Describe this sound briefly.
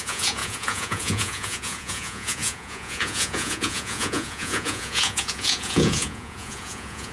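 Gloved hands brushing and rubbing resin into fibreglass cloth, with a plastic cup handled: irregular scratchy rubbing and brushing strokes with scattered light knocks.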